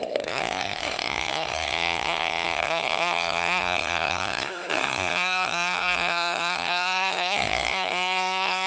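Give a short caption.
65cc two-stroke racing chainsaws. One saw winds down, and after a short lull a saw runs under load through a wooden cant.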